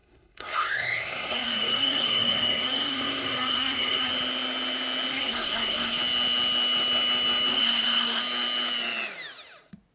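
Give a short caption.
Electric hand mixer beating egg whites in a glass bowl, in the first stage of a meringue: the motor runs with a steady whine.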